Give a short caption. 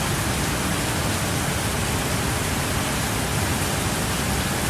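Heavy tropical rain falling steadily on garden foliage and a wet tiled terrace: an even, unbroken hiss.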